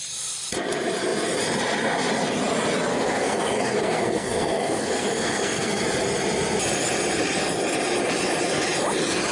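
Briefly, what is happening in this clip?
Two handheld butane gas torches burning with a loud, steady hiss as they are aimed into a charcoal chimney starter to light the briquettes.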